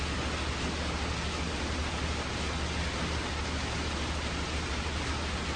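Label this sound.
background noise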